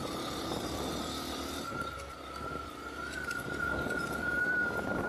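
Bajaj Pulsar 150 motorcycle riding along with its single-cylinder engine running and wind rushing over the microphone, under a steady high whine that rises slightly about halfway through. It grows louder in the last two seconds.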